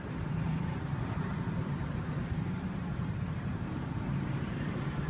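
Street traffic noise, led by a motor engine running steadily with a low drone.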